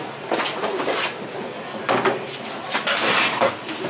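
A No. 2 pencil scratching in short, irregular strokes over a paper pattern wrapped on a bamboo cup, tracing the design onto it, with a few light knocks as the cup is turned in the hand.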